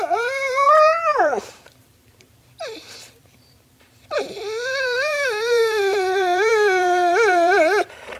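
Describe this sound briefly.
A dog "talking" in drawn-out whining vocalizations.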